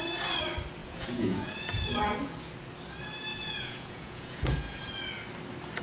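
A cat meowing faintly three times, about a second and a half apart, each call rising and then falling in pitch. A single sharp click follows about two-thirds of the way through.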